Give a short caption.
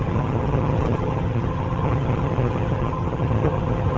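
Honda Gold Wing GL1800 trike's flat-six engine running steadily at highway speed, heard on board under wind and road noise, with a constant low hum and a couple of steady higher tones.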